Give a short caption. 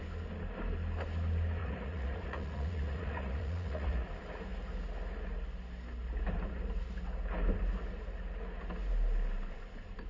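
An inflatable boat's outboard motor running under way, with wind and water noise.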